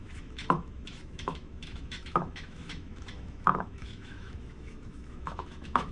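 Scattered sharp taps and clicks of small objects handled on a tabletop, one every second or so, coming faster near the end.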